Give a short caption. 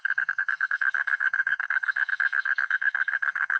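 A toad calling with its vocal sac puffed out: a loud, rapid pulsed trill held at one pitch.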